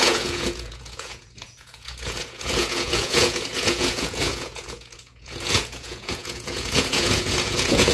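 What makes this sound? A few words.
plastic bag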